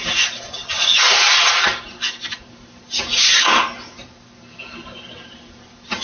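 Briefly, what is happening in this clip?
Black pen scratching across paper and the hand rubbing over the sheet while outlining lettering, in several separate strokes.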